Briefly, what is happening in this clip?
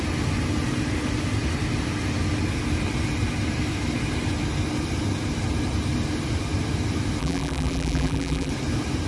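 Steady low rumble with a constant hum: the background machinery noise of a powered airliner cockpit on the ground.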